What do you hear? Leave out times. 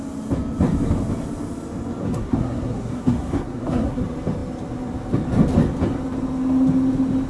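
Running sound of a Gakunan Railway 7000 series electric railcar (ex-Keio 3000 series): a traction-motor whine rises slowly as the car gathers speed, over a low rumble with irregular knocks and clatter from the wheels on the rails.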